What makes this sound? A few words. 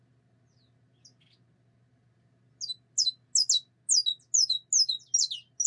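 saffron finch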